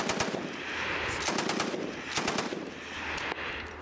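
Belt-fed machine gun firing short bursts of automatic fire, about four bursts of several rapid shots each. The shots echo and roll on between the bursts.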